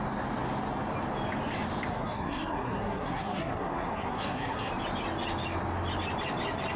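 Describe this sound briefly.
European bee-eaters calling: scattered short rising chirps and a few rolling trills, over a steady background hiss.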